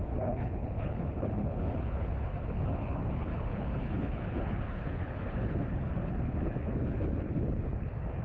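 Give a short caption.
Car driving at a steady speed: a constant low rumble of road and tyre noise with engine hum.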